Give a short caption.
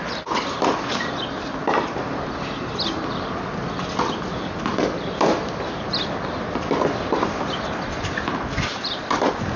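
Tennis balls struck by rackets and bouncing on a hard court during a baseline rally.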